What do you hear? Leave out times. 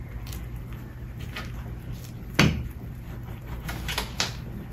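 Scattered light knocks and clicks at irregular intervals, about nine in all.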